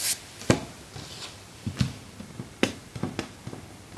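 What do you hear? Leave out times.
Tarot cards being laid and slid on a wooden table, very faint.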